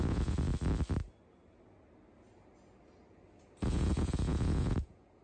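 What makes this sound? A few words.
welding machine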